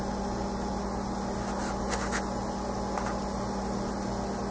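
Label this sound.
room tone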